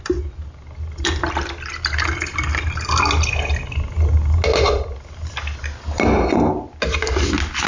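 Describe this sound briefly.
Water poured from a plastic jug into a plastic measuring cup and on into a plastic chemical bottle while mixing photographic colour developer, with knocks and clatter of the plastic containers being handled and set down.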